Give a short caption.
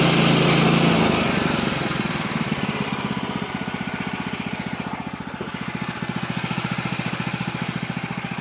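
Woodland Mills HM130 Max portable bandsaw mill running at full throttle, a steady engine drone, as the sawhead is pushed along the track to cut a small log.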